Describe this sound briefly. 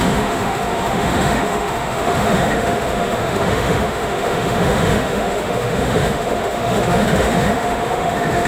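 Mitsubishi 6D40 six-cylinder diesel engine, coupled to an HC135 marine gearbox, running on a stand with a steady, even hum.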